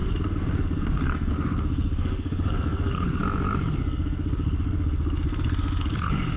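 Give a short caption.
Sport quad (ATV) engine running at varying throttle, with some clatter.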